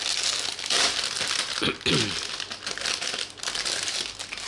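Clear plastic polybag crinkling as a plastic model-kit runner inside it is handled, with a louder crinkle about a second in.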